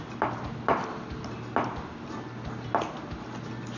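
Wire balloon whisk knocking against the side of a glass mixing bowl while beating thick batter: four sharp clacks at uneven intervals, the first two about half a second apart.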